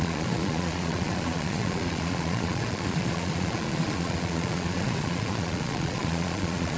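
River water flowing fairly strongly: a steady, unbroken rush, heaviest in the low range.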